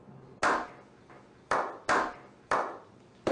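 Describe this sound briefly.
A slow hand clap.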